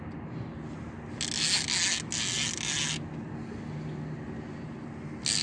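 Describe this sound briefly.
Fishing reel on a heavy sturgeon rod buzzing in short, rasping bursts while a hooked fish is fought.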